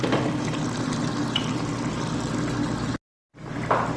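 Pot of chicken pieces boiling in water, a steady bubbling hiss that cuts out briefly about three seconds in.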